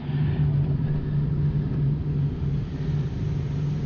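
Ford 6.0-litre Power Stroke turbo-diesel V8 idling, a steady low drone heard from inside the cab.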